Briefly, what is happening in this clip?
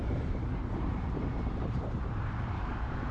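Wind buffeting the microphone in a steady low rumble.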